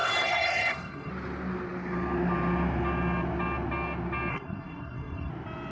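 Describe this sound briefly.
Trucks passing on a road with their diesel engines running.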